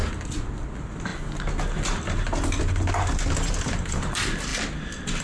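Footsteps going down steps and onto a concrete floor strewn with debris: an irregular scrape or crunch about every second, over a low steady rumble.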